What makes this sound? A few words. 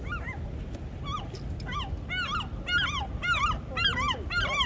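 gull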